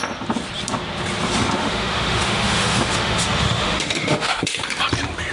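Small metal parts and tools clinking and knocking on a wooden workbench as they are handled, many separate sharp clicks, over a steady rushing noise with a low hum.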